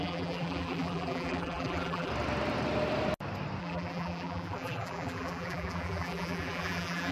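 Steady outdoor street noise with road traffic, breaking off for an instant about three seconds in.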